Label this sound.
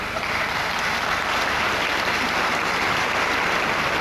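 applause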